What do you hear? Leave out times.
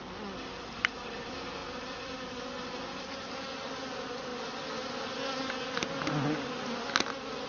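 Many honeybees buzzing at a hive entrance: a steady, dense hum.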